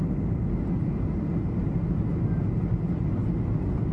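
Steady cabin noise inside a jet airliner on approach to land: an even, low-pitched rush of engines and airflow with no distinct events.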